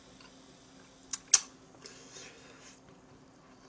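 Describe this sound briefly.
Mouth and drinking noises close to a microphone.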